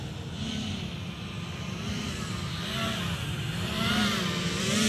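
FPV quadcopter's motors and propellers whining, the pitch rising and falling with the throttle as it flies in. It grows louder towards the end as the drone nears.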